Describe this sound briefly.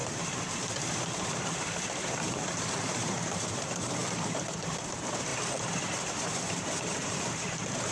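Amusement-park train running along the track, heard from an open passenger car: a steady rolling rumble with many small clicks and rattles from the wheels and cars.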